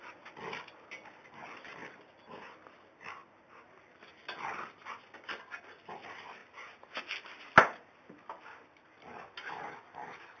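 A boxer and a golden retriever play-fighting, making a run of short, irregular dog noises and scuffling sounds. A sharp knock about seven and a half seconds in is the loudest sound.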